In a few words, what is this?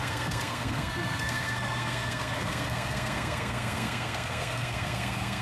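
model train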